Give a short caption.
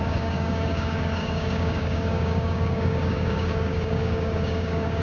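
Heavy diesel machinery running steadily together: a self-propelled forage harvester, a tractor with a silage trailer and a crawler excavator, giving a deep constant drone with a steady whine over it.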